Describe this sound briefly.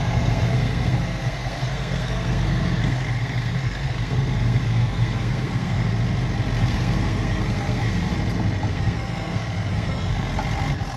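John Deere 1600 Turbo wide-area mower's diesel engine running steadily while the mower is driven around.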